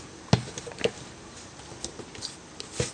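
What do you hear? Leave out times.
Hard plastic action-figure parts clicking and tapping as a Transformers figure is handled, has an accessory fitted and is stood on a table.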